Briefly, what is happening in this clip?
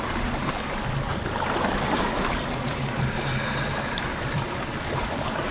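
A boat's engine running steadily, with wind and water noise.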